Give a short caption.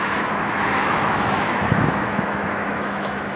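Diesel locomotive idling.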